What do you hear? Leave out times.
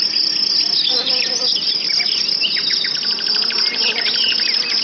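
Songbirds singing in short, varied trilled and whistled phrases over a continuous high-pitched insect trill.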